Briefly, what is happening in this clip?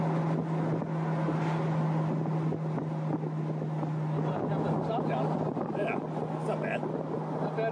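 Ferrari 430 Scuderia Spider 16M's 4.3-litre V8, fitted with a Capristo exhaust, idling steadily.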